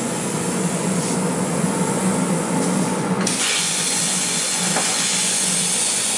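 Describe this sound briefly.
CNC plasma cutter torch cutting through metal plate: a loud, steady hiss of the arc and its air jet over a faint low hum.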